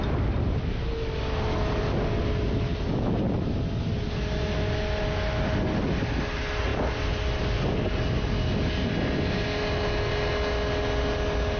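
Sportfishing boat under way at sea: a steady low engine rumble with wind and rushing water. From about half a second in, a steady whine joins; about three and a half seconds in it thickens into several held tones and runs on unchanged.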